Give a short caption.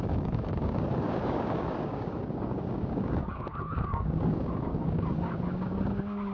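Mazda RX-8's rotary engine working hard through an autocross course, heard through heavy wind noise.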